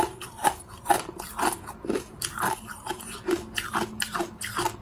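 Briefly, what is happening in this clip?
Hard ice being bitten and chewed close to the microphone.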